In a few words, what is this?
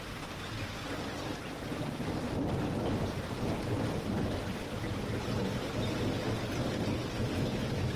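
thunderstorm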